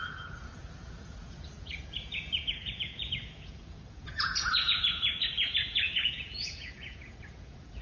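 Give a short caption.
Several birds calling faintly in bushland.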